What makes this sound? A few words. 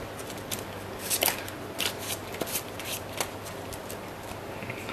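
playing cards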